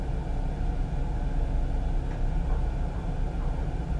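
Steady low rumble with a faint even hum inside the driver's cab of an NS Mat '64 electric multiple unit.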